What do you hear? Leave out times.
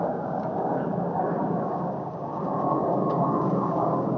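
Airplane flying over.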